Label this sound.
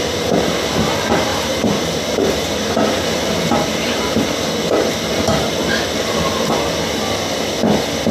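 stirring pot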